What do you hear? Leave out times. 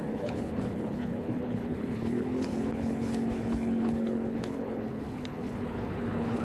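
Motorcycle engine running under way.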